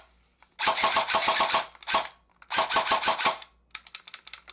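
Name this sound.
airsoft gun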